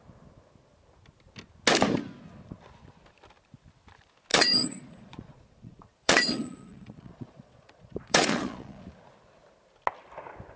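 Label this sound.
rifle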